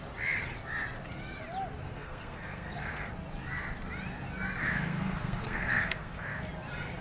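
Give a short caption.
Birds calling in the background, a steady scatter of short, irregular calls.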